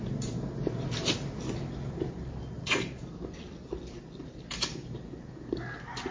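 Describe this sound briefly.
A person slurping up long noodles and chewing them close to the microphone, in short noisy sucks with sharp little clicks between them.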